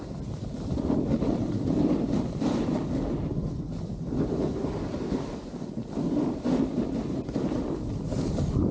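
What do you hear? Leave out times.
Wind rushing over the camera microphone and a snowboard sliding and scraping over packed piste snow during a run downhill, a continuous rough noise that swells and eases with the turns.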